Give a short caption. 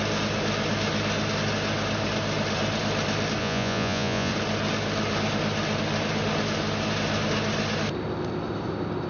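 Steady mechanical drone: a loud even rumble and hiss with a low, constant multi-pitched hum.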